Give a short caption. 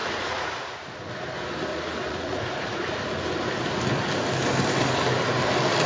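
Model railway trains running past on the track, their wheels rumbling and clattering on the rails.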